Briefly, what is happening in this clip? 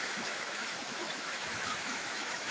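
Shallow rocky stream rushing and splashing over boulders, a steady rush of water.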